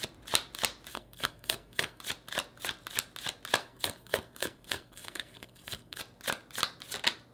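Tarot deck being hand-shuffled overhand: a quick run of soft card slaps and flicks, about four a second, stopping shortly before the end.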